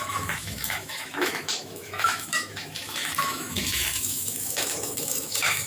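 Metal tongs clinking and scraping against a flat tawa griddle and a ceramic plate as cooked chicken pieces are lifted off and set down, a scattering of faint short clicks.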